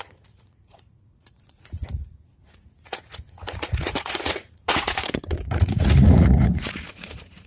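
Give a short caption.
Footsteps crunching over gravel and grass with crackly phone handling noise.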